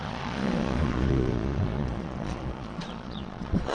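Street traffic, with a car going by as a low rumble that swells and fades, and a short thump near the end.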